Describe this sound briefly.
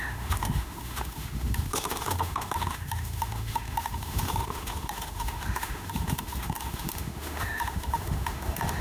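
A paper cup being handled and turned as sewing thread is wound around it: irregular taps, knocks and scrapes of the cup and fingers. Birds call repeatedly in the background.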